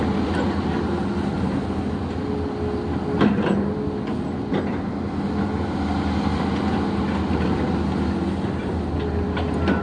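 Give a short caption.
Hitachi hydraulic excavator's diesel engine running steadily as the machine swings its boom and works its bucket, with a higher tone that comes and goes.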